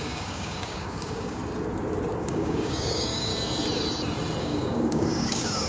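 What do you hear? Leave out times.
Water from a toy remote-control fire truck's ladder nozzle spraying onto burning popsicle sticks.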